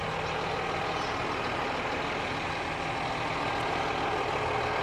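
Scania P440 fire truck's 13-litre inline-six diesel engine idling steadily.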